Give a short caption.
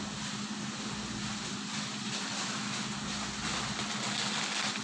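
Steady whir of a kitchen range hood fan over food sizzling in a frying pan.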